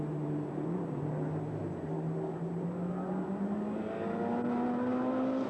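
Group A hillclimb race car's engine accelerating hard up the mountain road, its note rising steadily in pitch and getting louder as it nears, with a short break near the end.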